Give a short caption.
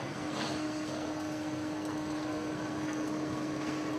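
Mercedes-Benz Sprinter assembly line machinery: a steady factory hum with a few sharp metallic clicks and clanks.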